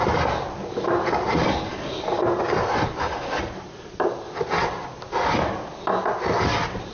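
Low-angle block plane cutting across tiger maple end grain in a quick series of short rasping strokes, a little under two a second.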